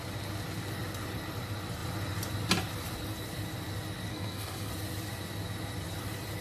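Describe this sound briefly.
Pasta being tossed in bolognese sauce in a steel pan with metal tongs, over a steady low hum.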